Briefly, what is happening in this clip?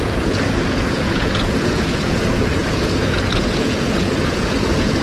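Steady rush of water pouring through a canal spillway.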